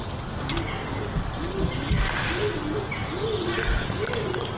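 A pigeon cooing in a low, repeated phrase, with faint small-bird chirps higher up and a couple of faint clicks.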